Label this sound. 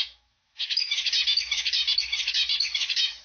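birds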